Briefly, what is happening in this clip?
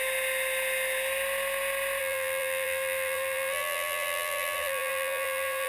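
Align T-Rex 500E electric RC helicopter spooling up on the ground.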